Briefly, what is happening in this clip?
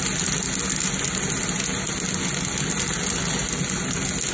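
Pancake batter frying in an oiled nonstick pan, a steady high sizzle.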